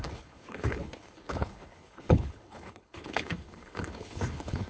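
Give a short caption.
Footsteps in snow and on snow-covered wooden steps.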